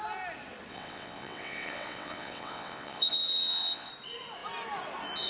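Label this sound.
signal tone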